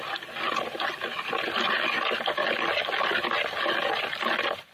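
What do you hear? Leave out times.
A wooden stick stirring fertilizer solution in a plastic bucket: continuous sloshing with the stick scraping and knocking against the bucket.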